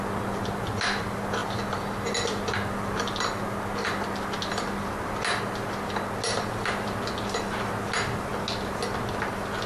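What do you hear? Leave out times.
Hand tools clicking and tapping on metal fittings during a fuel pressure regulator swap.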